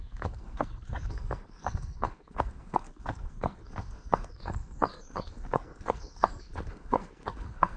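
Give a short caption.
A horse's hooves trotting on a tarmac road: a quick, even run of hard clip-clop strikes.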